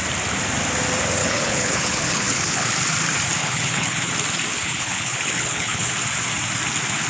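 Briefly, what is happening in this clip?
Decorative fountain's water jets splashing steadily into its pool.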